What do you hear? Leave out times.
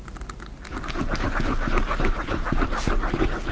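Silicone spatula stirring thick whipped cream and cream cheese in a ceramic bowl as milk is worked in.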